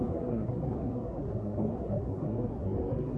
berlin, plänterwald: spreeufer, steg - the city, the country & me: icebreaker, coal barges
icebreaker opens a channel through the ice, coal barges on their way to the nearby power plant, cracking ice-sheets
the city, the country & me: february 12, 2012
Berlin, Germany